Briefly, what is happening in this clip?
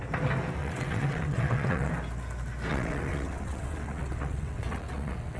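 Hitachi hydraulic excavator working broken asphalt and concrete, its diesel engine a steady low hum, with three bouts of clanking and scraping from the bucket on the rubble.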